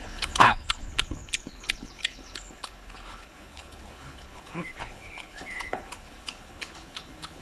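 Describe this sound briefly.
Irregular clicks and knocks close to the microphone.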